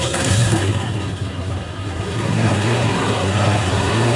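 Car engine running steadily in a film soundtrack, with a low rumble and a steady rushing noise of wind and road over it.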